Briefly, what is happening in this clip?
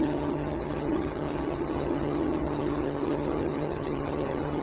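Moskva-2024 metro train heard from inside the car while it runs through the tunnel.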